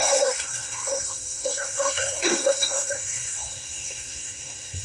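Ground garlic sizzling in hot oil in a non-stick wok, stirred with a spatula that scrapes the pan and gives one sharp knock about two and a half seconds in. The sizzle thins toward the end.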